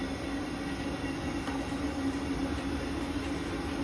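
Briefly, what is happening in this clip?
Steady mechanical rumble of running machinery.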